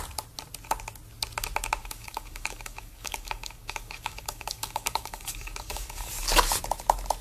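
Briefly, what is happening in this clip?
Rapid finger tapping on a stretched painting canvas and its wooden frame, held close to the microphone.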